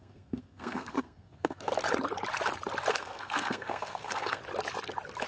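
Muddy water splashing and sloshing in a plastic tub as a hand scrubs a plastic toy under the surface; faint at first, then dense, irregular splashing from about one and a half seconds in.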